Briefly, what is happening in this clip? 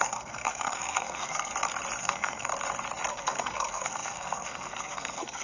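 Beer gushing out of a punctured mini keg held up to a man's mouth, splashing and fizzing down over his face, shirt and the table in a steady crackly spatter.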